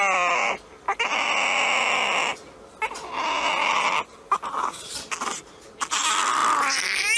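A puppy whining and squealing in several separate bursts. The first call slides down in pitch.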